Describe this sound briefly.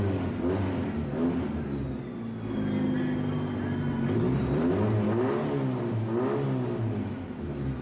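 Fiat 147 engine revved again and again through its modified exhaust, heard at the back of the car.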